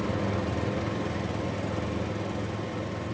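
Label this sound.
excavator engine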